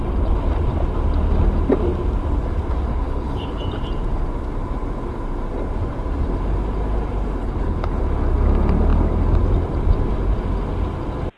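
Car running along a road, heard from inside the cabin by a dashcam: a steady low rumble of engine and tyre noise. It cuts off abruptly about eleven seconds in, leaving near silence.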